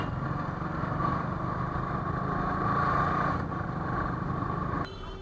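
Motorcycle engine and road noise while riding, steady, swelling slightly about three seconds in. About five seconds in it drops quieter and a faint steady tone comes in.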